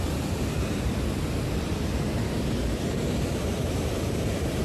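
Steady, unbroken roar of fast, churning white-water in the Niagara River below the falls.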